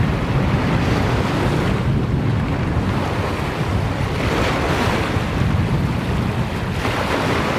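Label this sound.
waves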